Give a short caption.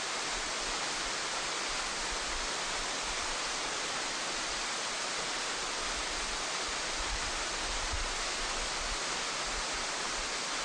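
Waterfall cascading down a rock face into a pool: a steady, even rush of falling water, with a few brief low rumbles underneath.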